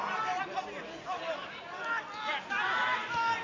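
Indistinct chatter of spectators' voices at a football ground, running on through the play.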